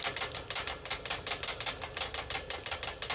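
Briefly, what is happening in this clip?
Pet rat licking at the metal sipper spout of a cage water bottle.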